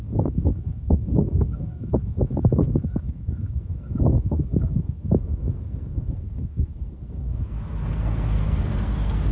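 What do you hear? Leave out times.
A 2006 VW diesel Beetle driving a gravel dirt road, heard from inside the car.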